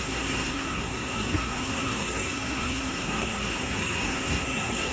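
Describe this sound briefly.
Jet aircraft engine noise: a steady whine of a few held tones over a broad rumble, with no break.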